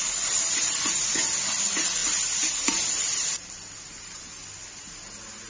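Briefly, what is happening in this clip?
Sliced onions frying in oil in a metal pan, sizzling steadily while a steel spatula stirs them, scraping and clinking against the pan now and then.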